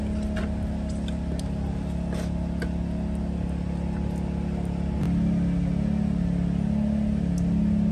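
A steady low motor hum that gets a little louder just over halfway through, with a few faint light clicks.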